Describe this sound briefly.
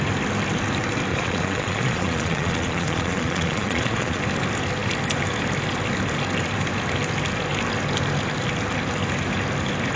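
Water running steadily into a small fish pond from a pipe, a constant rush with a steady hum beneath it.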